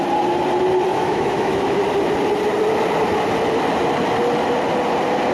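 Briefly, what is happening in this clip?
Tsurumai Line subway train pulling away: steady rumbling running noise.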